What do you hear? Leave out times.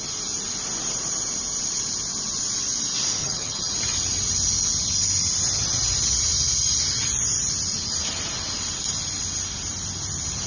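Gas brazing torch flame hissing steadily while it heats a copper refrigerant pipe joint.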